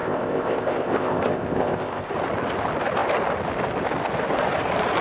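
Steady wind rush buffeting the microphone aboard a 25-foot tri-toon pontoon boat running fast over choppy water, mixed with the rush of water past the hull.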